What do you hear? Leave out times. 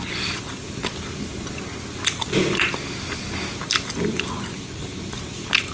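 A person chewing and biting McDonald's french fries close to the microphone: an irregular string of short, clicky mouth sounds.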